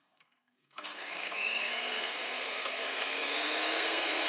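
Electric hand mixer switched on about a second in and running steadily, its beaters beating eggs, sugar and melted butter in a glass bowl.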